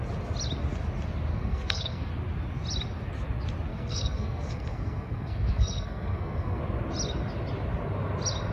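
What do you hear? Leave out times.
Silent for the first moment.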